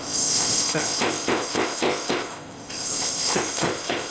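Pneumatic power hammer striking hot steel in rapid blows, about four a second, over a hiss of air. The blows and hiss pause briefly near the middle, then resume.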